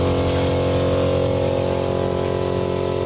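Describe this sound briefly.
An engine running steadily at idle.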